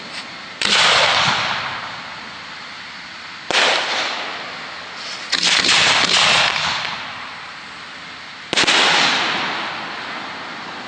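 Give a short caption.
Aerial fireworks shells going off one after another during a display.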